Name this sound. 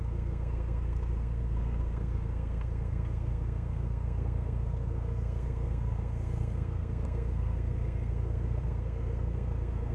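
car engine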